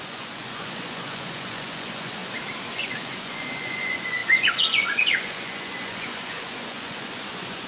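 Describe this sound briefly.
A songbird singing four separate phrases, each a held whistle that breaks into a quick flourish, over a steady background hiss.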